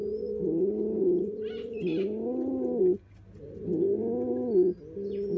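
Domestic pigeon cooing: a run of low, rolling coos that rise and fall in pitch, with a short pause a little over halfway through before the cooing starts again.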